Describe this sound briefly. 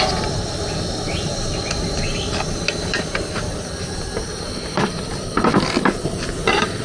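Metal spatula and kitchenware clicking and knocking against a frying pan, tray and bowl in scattered sharp taps.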